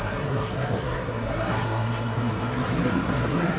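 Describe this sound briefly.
Engine of a homemade three-wheeled all-terrain motorcycle running under way as it is ridden. The engine note shifts a little up and down with the throttle.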